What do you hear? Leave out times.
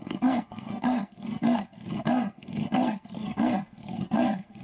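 Female leopard's territorial rasp, the 'sawing' call.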